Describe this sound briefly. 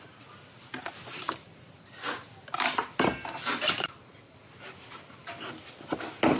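Wood and hand tools being handled on a timber beam while it is marked out: short knocks, taps and scrapes at irregular intervals as boards, a pen, a metal square and a marking tool are set against the wood, with quiet between.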